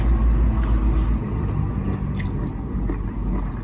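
People chewing mouthfuls of spicy instant noodles, quiet wet chewing with a few faint clicks, over a steady low hum.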